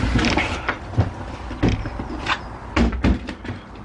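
A household door being opened and handled, with a string of knocks and clunks as a heavy cardboard box is taken out through it. The two loudest clunks come close together about three seconds in.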